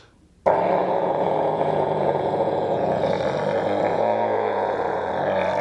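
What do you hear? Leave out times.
A man's loud, straining roar. A short burst comes first.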